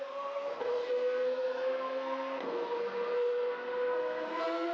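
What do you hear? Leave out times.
Single-seater racing car engine at high revs, climbing in pitch under acceleration.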